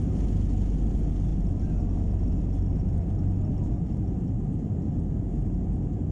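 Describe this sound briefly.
Jet airliner's engines at takeoff power heard from inside the cabin, a steady loud rush with a deep rumble from the takeoff roll and climb.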